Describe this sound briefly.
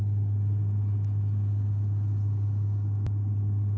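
Cabin noise of a high-wing turboprop airliner in flight: the engines and propellers make a loud, steady low drone under a hiss of airflow.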